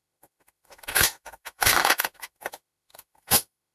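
Plastic clicks and rattles as the lid of a battery charger is opened and AA batteries are pulled from their spring contacts: a short burst about a second in, a longer one around two seconds with a few small ticks after it, and one sharp click near the end.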